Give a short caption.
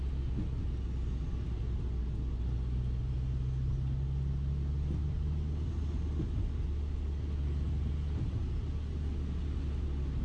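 2004 Subaru Impreza WRX STI's turbocharged flat-four engine running steadily at road speed, with tyre and road noise.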